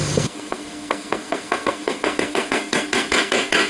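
Rapid hammer taps driving a sleeve bearing into its hole in a mold plate. The taps quicken to about five a second and grow louder toward the end.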